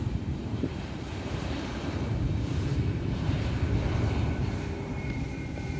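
Jet engines of a Spirit Airlines Airbus A320-family airliner rolling along the runway: a steady engine roar that builds to its loudest a few seconds in and then eases slightly.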